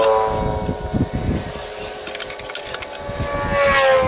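The small high-speed motor of a rotary tool used as a lathe tool post grinder, whining down in pitch as it slows right at the start. About three and a half seconds in it whines up and slows down again, with a few light metallic clicks in between.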